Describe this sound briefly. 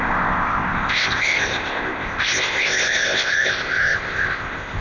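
Traxxas E-Revo electric RC truck with a Castle motor on a 6-cell LiPo, driven on pavement. Its tyre and drivetrain noise comes in short bursts.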